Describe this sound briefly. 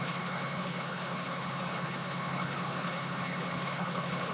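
Ford 4.0 L SOHC V6 idling steadily, with a steady high whine running alongside. There is no timing-chain rattle at idle, the sign that the newly replaced chain tensioners are holding the chains tight.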